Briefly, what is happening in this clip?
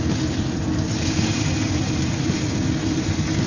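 Homemade salted fish frying in hot oil, a steady sizzle throughout.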